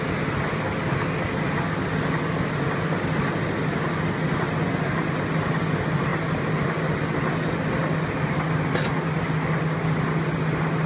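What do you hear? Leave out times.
PF-EMS express mail envelope making machine running in production, a steady mechanical din of its feed, folding and roller sections over a constant low hum.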